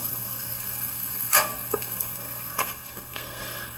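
Food sizzling faintly on a steel flat-top griddle under a low steady hum. About one and a half seconds in comes one sharp metal clank, with two lighter taps soon after, as metal spatulas and a stainless steaming dome are handled on the griddle.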